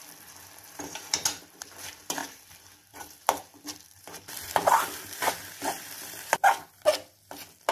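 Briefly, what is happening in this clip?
Food frying and sizzling in ghee in a metal pan, with repeated scrapes of a metal ladle stirring against the pan.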